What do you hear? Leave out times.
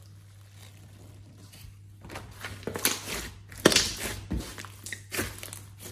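Hands squeezing, pressing and stretching a large mass of thick, glossy slime: wet squishing with irregular crackles and pops as the slime folds and stretches.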